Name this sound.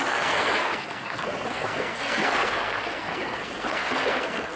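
lake waves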